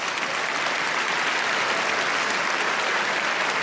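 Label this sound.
audience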